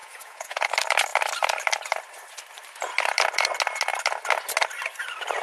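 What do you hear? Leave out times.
Rolling pin clacking and tapping on a wooden board as momo wrappers are rolled out.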